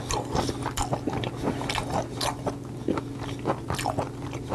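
A person chewing raw yellowtail sashimi close to the microphone: irregular small mouth clicks and smacks, about three or four a second.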